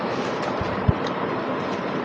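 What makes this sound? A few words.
laptop panel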